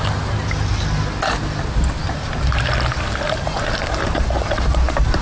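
Scattered light knocks and clicks of a steel bowl, a steel spoon and a wooden pestle against a wooden mortar of chili paste, the loudest knock about one and a half seconds in.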